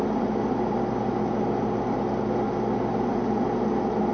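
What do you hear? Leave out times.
Boiler room ambience.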